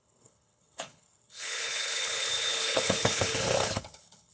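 Cordless drill driving a screw through an electrical box into the wall: a click, then a steady run of about two and a half seconds that stops, and a second run starting near the end.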